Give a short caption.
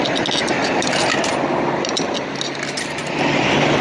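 City street traffic.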